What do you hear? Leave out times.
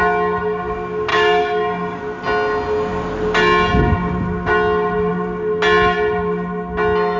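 Church bells tolling the death knell: a large bell swinging in full peal, with tolled strokes on a smaller bell.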